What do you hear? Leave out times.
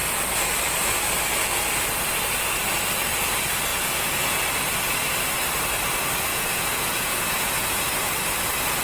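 Large band sawmill running and cutting through a big mahogany log: a steady, loud, noisy whine of the blade in the wood.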